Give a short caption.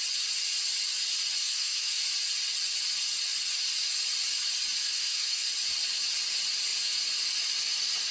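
Steam jetting out of a Crock-Pot Express multi-cooker's steam release valve during a quick pressure release.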